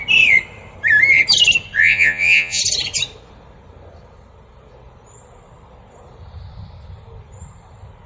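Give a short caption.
Common blackbird singing.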